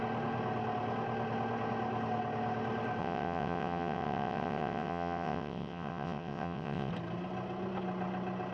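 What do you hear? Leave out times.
Tractor engine running steadily, heard from the operator's seat.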